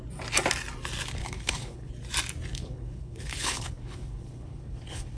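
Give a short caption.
Small zip-lock plastic parts bags crinkling in the hand in irregular bursts as they are turned over and handled.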